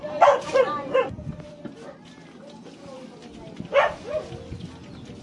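A dog barking several times in quick succession, then once more about four seconds in.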